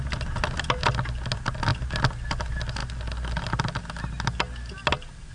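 Off-road 4x4's engine running under load as it climbs a steep slope, a steady low rumble, with many sharp knocks and rattles as the vehicle jolts over rough ground.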